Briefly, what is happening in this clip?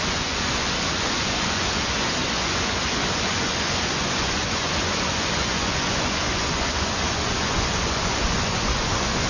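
Waterfall pouring over rocks into a churning pool: a steady, loud rush of water.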